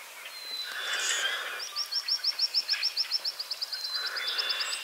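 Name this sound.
songbird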